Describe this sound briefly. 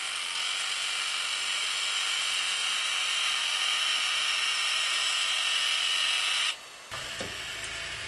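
Small electric motor inside a powered Venetian blind tilt rod whirring steadily as it turns the hook shaft to tilt the slats.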